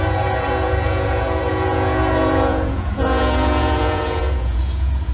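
Union Pacific freight train's lead diesel locomotive sounding its multi-note air horn at a grade crossing: a long blast, a brief break, then a shorter blast. Underneath it is the low, steady rumble of the diesel locomotives passing close by.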